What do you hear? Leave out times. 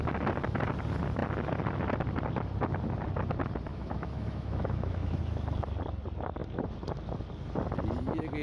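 Motorcycle on the move: its engine running under wind buffeting the microphone.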